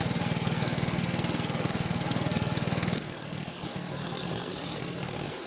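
Motorboat engine running steadily with a fast, even chug. About three seconds in it drops suddenly to a quieter level, with water rushing along the hull.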